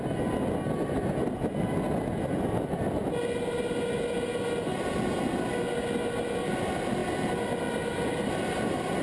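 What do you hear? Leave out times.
Two-tone emergency sirens alternating between a high and a low note, over loud engine and road noise of a fire engine driving through a road tunnel.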